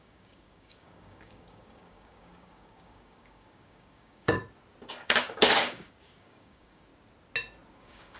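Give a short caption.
Spoon and glass jar clinking and knocking against a glass mixing bowl as green seasoning is spooned into the jar.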